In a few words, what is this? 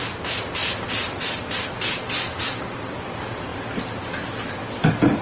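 spray bottle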